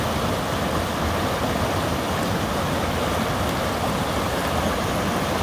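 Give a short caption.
A mountain creek rushing steadily.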